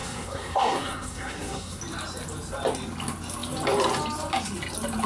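Tap water running onto and through an electric fan's wire guard as it is rinsed and rubbed by hand, with a few short knocks and clinks of the grille being handled.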